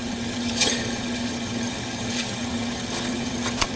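Light handling clicks of a plastic router case and its antenna cable connector, with one sharper click near the end as the case is set down on the workbench, over a steady low hum.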